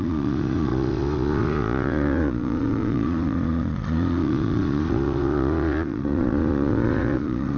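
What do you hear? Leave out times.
Crossfire RM250 dirt bike's 250 cc engine, heard close up, revving up and dropping back again and again as the rider works the throttle and shifts gears.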